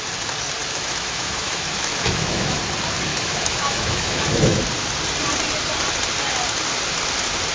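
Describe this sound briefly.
Heavy rain falling steadily in a thunderstorm.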